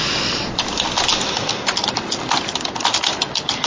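Typing on a computer keyboard: irregular keystroke clicks, uneven in loudness, one sharper click about two and a half seconds in. A soft hiss runs under the first half-second.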